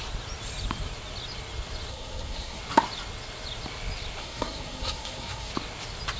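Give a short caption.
Tennis ball struck by rackets during a rally.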